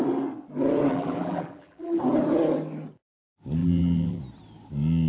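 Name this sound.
farm animal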